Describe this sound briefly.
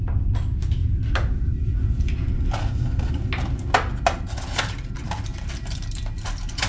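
A steady low rumbling drone, with scattered sharp clattering and rattling clicks over it, like dishes or small objects knocking.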